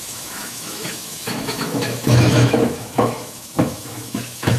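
Food sizzling in a frying pan, a steady hiss, with a clatter of utensils and dishes about halfway through and several sharp knocks after it.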